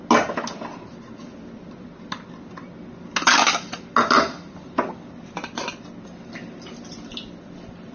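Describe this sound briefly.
Hard plastic juicer parts clacking and knocking as they are handled and fitted together, the strainer basket going into the juicing bowl.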